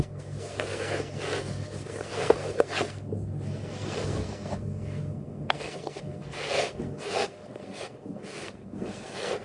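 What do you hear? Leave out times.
Irregular rustling and scraping, like handling or fabric and bag movement, with a couple of sharp clicks, over a steady low hum.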